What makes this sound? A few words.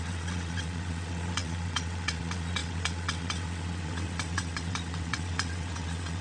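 arc welder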